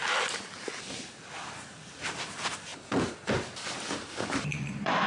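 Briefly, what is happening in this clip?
A sequence of short kitchen sounds: water running and pouring in several stretches of hiss, a knife cutting through a lemon on a wooden board, and scattered knocks of things being handled and set down.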